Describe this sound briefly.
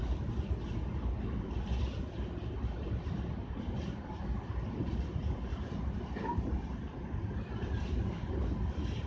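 Running noise of a JR West Special Rapid electric train at speed, heard from the front of the train: a steady low rumble of wheels on rail with irregular light clicks and knocks.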